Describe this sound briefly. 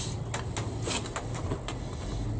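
Small hobby tools, tweezers and a needle tool, tapping and clicking as they are picked up and laid down on a workbench, with a few brief rustles, over a steady low hum.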